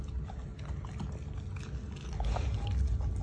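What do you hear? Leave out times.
A chocolate Labrador chewing and licking up cooked kale: irregular wet smacks and clicks of its jaws and tongue over a steady low rumble.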